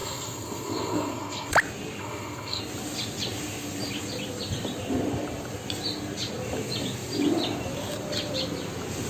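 Small birds chirping faintly in the background, in short scattered calls, with one sharp click about one and a half seconds in that is the loudest sound.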